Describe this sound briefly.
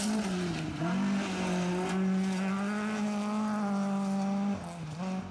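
Rally cars on a gravel stage, engines revving hard.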